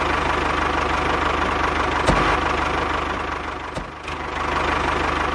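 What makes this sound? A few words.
tractor engine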